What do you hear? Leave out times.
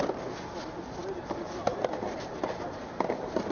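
A soft tennis rally.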